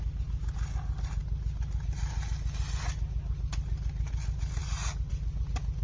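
A heavy diesel engine idling with a steady low throb, while shovels scrape mud across the road surface in several short strokes; a couple of sharp knocks stand out about three and a half and five and a half seconds in.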